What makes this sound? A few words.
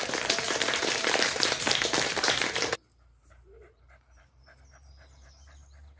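dog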